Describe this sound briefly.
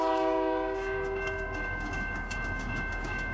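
A freight train passing.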